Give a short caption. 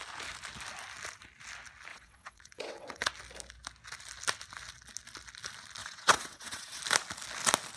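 Plastic bubble wrap crinkling as it is handled and pulled off a package.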